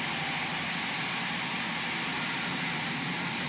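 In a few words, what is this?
car engine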